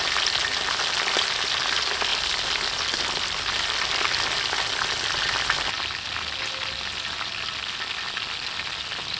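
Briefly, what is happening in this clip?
Skewered whole shrimp deep-frying in hot oil in a wok: a steady sizzle with scattered sharp pops.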